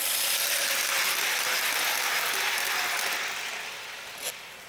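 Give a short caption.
O-scale model train passing close by, its wheels rattling and clicking on the track.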